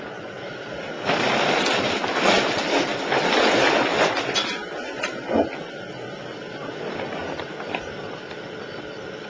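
Handling noise from an electric motor and transmission hanging on the chains of a shop crane as it is lowered: about three seconds of scraping and rattling, then a few light knocks.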